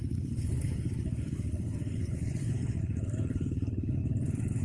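Motorcycle engines idling, a steady low running sound.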